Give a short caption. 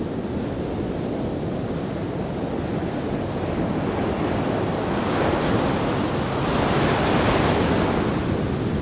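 Mediterranean surf breaking and washing up a sandy, rocky beach.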